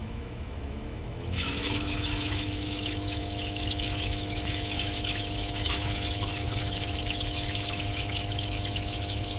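Dishwasher drain pump running: its hum rises in pitch as it spins up, then about one and a half seconds in water starts rushing through the looped drain hose into the sink drain, with the pump humming steadily under the flow.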